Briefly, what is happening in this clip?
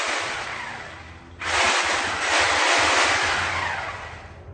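Two loud bursts of hissing noise.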